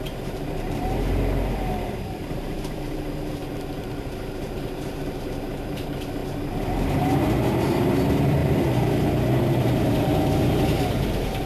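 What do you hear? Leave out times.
Mercedes-Benz Citaro city bus engine running.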